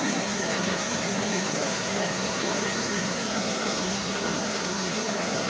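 Oil refining machinery running with a steady hum, while peanut oil showers from a perforated pipe into a stirred tank.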